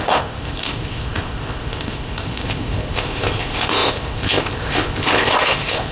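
Plastic shrink wrap on a CD and Blu-ray box set crinkling in irregular bursts as it is handled and peeled off.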